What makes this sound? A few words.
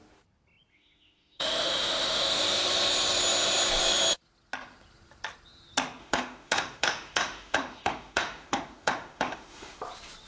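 chisel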